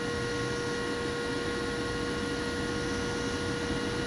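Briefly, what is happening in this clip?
Steady hum and hiss with several constant whining tones, unchanging throughout.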